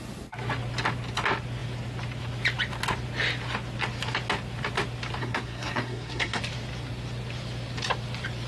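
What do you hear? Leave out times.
Irregular sharp clicks and taps of hard plastic over a steady low hum, from a cat pawing at an HP inkjet printer's paper tray.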